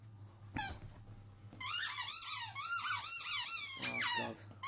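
A squeaky plush muffin dog toy being chewed by a puppy: one short squeak about a second in, then a fast run of loud rising-and-falling squeaks, about three a second, with a short break near the end.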